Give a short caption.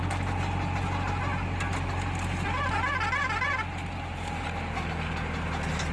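Tractor engine running steadily under load, driving a PTO-powered post-hole auger that bores into gravelly soil.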